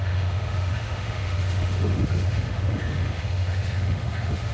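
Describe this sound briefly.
Union Pacific diesel freight locomotives running past, a heavy steady engine rumble, with a bell ringing in an even repeating pattern that grows plainer as the lead unit nears.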